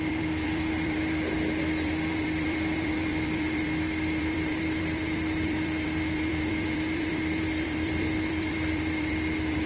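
A heavy truck's engine running at idle, giving a steady hum with a constant high-pitched whine over it.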